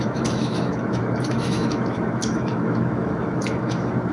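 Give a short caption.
Someone eating: irregular light clicks of a plastic spoon and fork against a plastic meal tray, with chewing, over a steady background noise.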